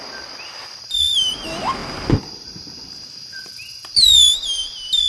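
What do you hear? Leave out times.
Night forest ambience.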